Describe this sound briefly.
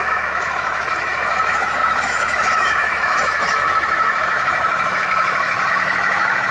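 Sonalika Sikander DI 50 RX tractor's diesel engine running steadily under load, driving a six-foot Sonalika rotavator that is churning dry soil. An even, unbroken drone with no change in engine speed.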